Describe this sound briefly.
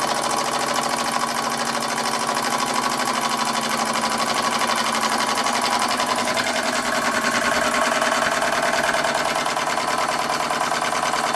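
Empire B-43 model steam engine running fast, a rapid, even mechanical beat with steam hiss.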